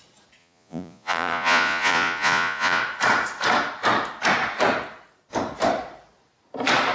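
A run of thuds as a 2x4 is knocked up into the top of a wood window frame, about three blows a second, then a short pause and a few more blows near the end.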